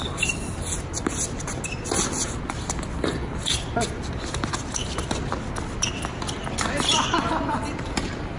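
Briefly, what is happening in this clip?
Tennis rally on a hard court.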